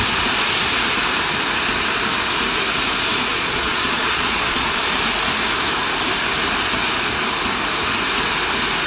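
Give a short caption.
LMS Royal Scot class 4-6-0 steam locomotive No. 46100 standing with its safety valves blowing off: a loud, steady roar of escaping steam, the sign of a boiler at full working pressure.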